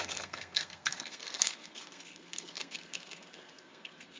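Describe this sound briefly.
Light plastic clicks and taps in quick, irregular succession: plastic press-on nail tips being picked out and dropped into the compartments of a plastic storage container.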